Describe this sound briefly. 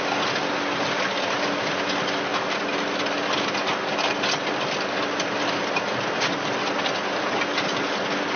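Skid steer loader engine running steadily, driving the Danuser MegaMixer hydraulic auger as it churns a load of concrete mix in the steel bucket, a gritty grinding noise over the engine's even hum. Occasional sharp knocks.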